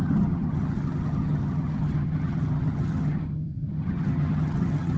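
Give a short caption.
Wind rushing over the camera's microphone in flight under a tandem paraglider.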